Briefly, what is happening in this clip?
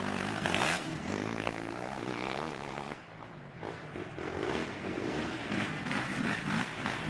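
Race ATV engines revving hard and dropping back, over and over, as quads accelerate through the ruts.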